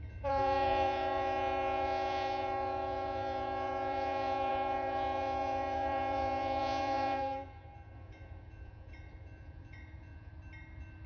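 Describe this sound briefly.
Union Pacific freight locomotive's multi-note air horn sounding the grade-crossing signal: long, long, short, long.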